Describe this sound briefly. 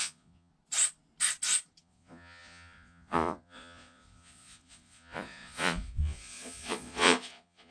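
Hands and tools working among heavy battery cables and terminals: a run of short, sharp scrapes and clicks.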